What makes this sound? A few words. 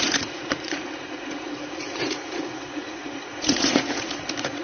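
tea packaging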